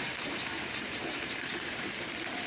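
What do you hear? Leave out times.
Diced potatoes and onions frying in oil in a skillet: a steady sizzle with small crackles.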